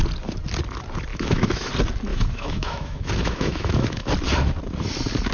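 Loud rumbling and knocking on the microphone of a hand-held camera, from handling noise and wind, with many short knocks and rustles.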